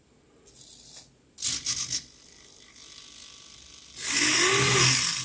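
SG90 micro servos of a small robot arm whirring in short bursts as its joints move: a brief faint one about half a second in, another about one and a half seconds in, and a longer, louder one from about three and a half seconds in until near the end.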